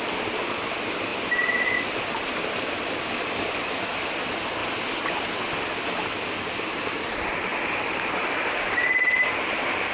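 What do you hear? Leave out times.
Stream water running steadily.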